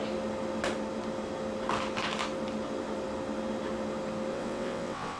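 Kitchen knife slicing a peeled cucumber on a plastic cutting board: several short sharp taps as the blade meets the board, over a steady hum that stops about four and a half seconds in.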